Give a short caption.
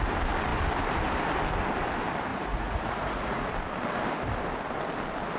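Steady outdoor wind noise.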